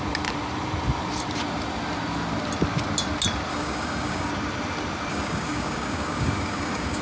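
Steady low outdoor rumble and hum, with a few brief high clicks in the first half.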